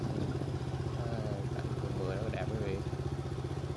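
Motorbike engine running steadily at low speed with a low, even hum.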